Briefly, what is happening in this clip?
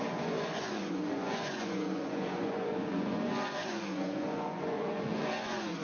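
Several dirt-track race cars running hot laps on a clay oval, their engines at full racing revs.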